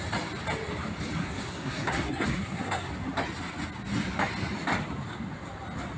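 Freight train wagons and the brake van rolling past, their wheels clacking over rail joints over a low rumble. The sound eases off near the end as the last vehicle goes by.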